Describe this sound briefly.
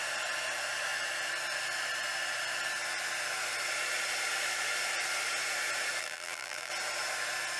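Small craft heat gun running steadily, a constant whir with a few held tones, blowing hot air over wet epoxy resin to make the white resin web and lace like sea foam.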